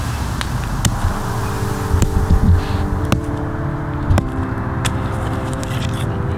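A hammer stone striking red-hot bloomery iron on a stone anvil, sharp blows about once a second. A steady hum runs underneath.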